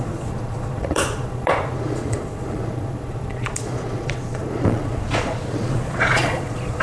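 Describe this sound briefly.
Glass and ceramic jars clinking and knocking as they are handled and set down on a plastic kitchen scale, with a few sharp knocks among quieter handling. Water is poured and dripping into a jar.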